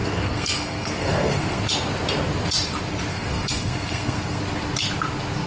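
A metal spoon clinking against a ceramic rice bowl while scooping food, six light clicks about a second apart.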